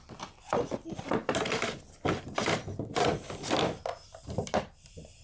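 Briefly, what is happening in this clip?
Clear plastic blister packaging crinkling and crackling as it is pulled off a toy's plastic display case, in a string of irregular crackles and rustles.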